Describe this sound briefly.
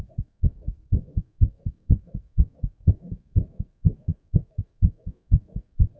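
A man's heart beating, close up.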